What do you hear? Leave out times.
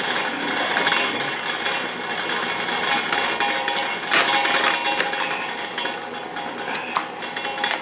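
A kitchen knife sawing through the carcass of a roast chicken on a metal baking sheet, scraping, with a few sharp knocks of the blade against the pan. The knife is one its user doubts is sharp enough, so it has to be worked back and forth.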